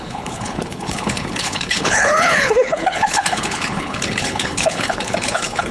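Mobility scooter rolling over cobblestones with a steady clicking rattle. About one and a half seconds in, a pitched call rises and falls, followed by a run of short, quick notes, and a few more such notes near the end.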